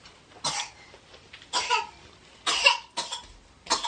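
A young child coughing: four short coughs about a second apart.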